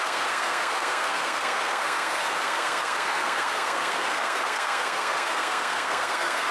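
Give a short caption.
Steady rain falling on wet ground, an even, unbroken hiss that neither builds nor eases.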